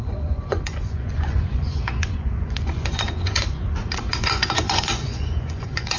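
A metal hand tool working on a small two-stroke engine's cylinder: a scatter of sharp metallic clicks and taps, quickening into a dense run of clicks about halfway through.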